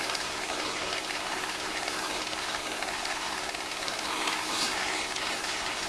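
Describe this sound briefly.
8mm film projector running, a loud, steady mechanical clatter.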